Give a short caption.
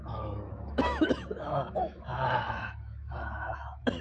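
A man coughing and hacking in fits.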